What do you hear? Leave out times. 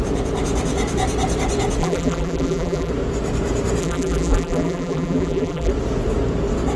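Charcoal scratching on paper in quick, repeated shading strokes as an area is darkened. The strokes are faint, over a steady low hum.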